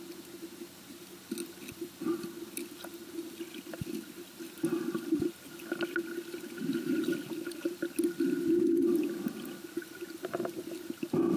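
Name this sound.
underwater water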